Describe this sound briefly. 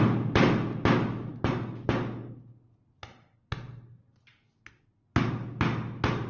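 Claw hammer striking a block of ice, cracking and chipping it apart: bursts of quick, sharp blows with pauses between them, some of them loud.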